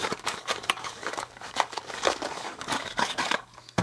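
Small cardboard box being handled and opened by hand: a run of light clicks, taps and rustles of card, dying away shortly before the end.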